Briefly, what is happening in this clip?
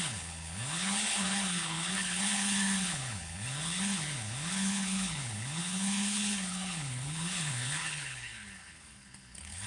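Husqvarna 395 two-stroke chainsaw revving again and again, rising to full throttle and falling back.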